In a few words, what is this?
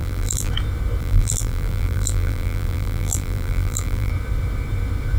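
computer mouse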